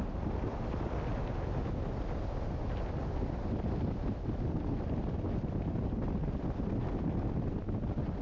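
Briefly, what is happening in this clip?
Steady wind buffeting the microphone at sea: a constant, loud, low rush with no breaks, with the wash of the sea under it.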